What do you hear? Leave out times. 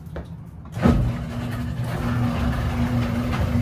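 Electric garage door opener.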